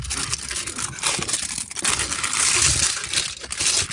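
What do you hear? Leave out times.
Aluminium foil chocolate-bar wrapper crinkling and tearing as it is peeled open by hand.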